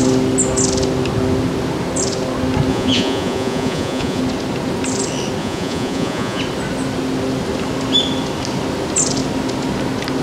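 Long-tailed tits calling: about a dozen thin, short, high calls at irregular intervals, over a faint steady low hum.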